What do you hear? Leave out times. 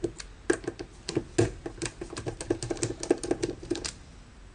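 Small screwdriver turning the screws out of the plastic top of a Canon EOS 1200D (Rebel T5) DSLR body.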